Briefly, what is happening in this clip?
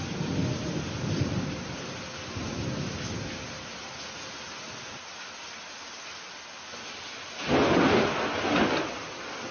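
Steady rain with thunder.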